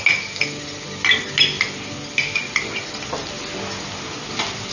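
Steel spoon clinking and scraping against a small glass bowl and the kadhai while spooning out Schezwan chutney: a run of sharp, ringing clinks at irregular intervals.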